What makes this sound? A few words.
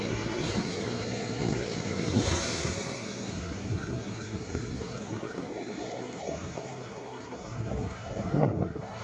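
siren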